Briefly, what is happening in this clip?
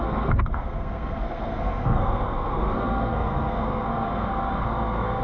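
CNC mill drilling Monel K500 with a half-inch drill.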